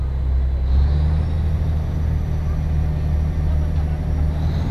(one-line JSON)
{"title": "ถนน สี่พระยา Khwaeng Bang Rak, Khet Bang Rak, Krung Thep Maha Nakhon, Thailand - Flussbus Bangkok", "date": "2017-08-29 12:40:00", "description": "A boat bus running along the river in Bangkok. Theres people, the motor and an occasional whistling which was produced by the boats co-sailor, signaling the captain how close he is to the next landing stage, whether the rope has been fixed or losened, and whether the boat is ready to take off again -- a very elaborate whistling technique.", "latitude": "13.73", "longitude": "100.51", "altitude": "4", "timezone": "Asia/Bangkok"}